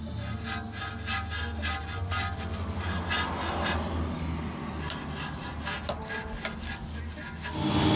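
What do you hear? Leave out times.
Stiff red wheel brush scrubbing a wet wheel, a scratchy rubbing with small clicks.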